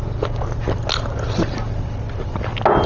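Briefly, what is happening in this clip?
A person chewing and biting pork, close-miked.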